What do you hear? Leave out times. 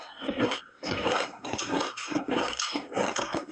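Close-up chewing and crunching of mouthfuls of dry mixed seeds and chili flakes: dense runs of crisp crackles and clicks, in bouts with short pauses.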